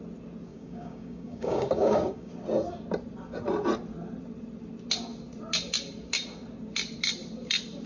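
A few rough scraping sounds, then a quick run of about seven sharp clicks from metal kitchen tongs snapping open and shut.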